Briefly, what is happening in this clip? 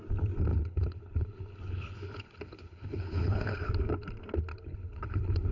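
Mountain bike ridden over a rough grassy dirt trail, heard from a camera on the rider or bike: a steady low rumble of wind and riding noise on the microphone with frequent rattles and knocks from the bike over bumps.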